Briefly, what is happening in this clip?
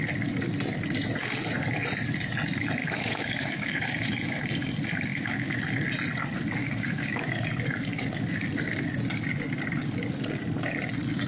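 Fish pieces shallow-frying in hot oil in a pan, sizzling steadily with fine crackling.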